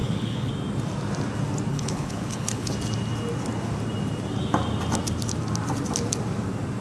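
Dissection handling noise: scattered light clicks and crackles from steel forceps and gloved hands on crumpled aluminium foil, over a steady background hiss, in two small flurries near the middle and later.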